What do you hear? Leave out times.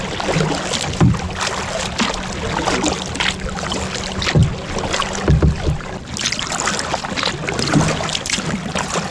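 Kayak paddle strokes: the blades dip and splash, and water trickles and drips off them. Occasional sharp knocks stand out from the splashing.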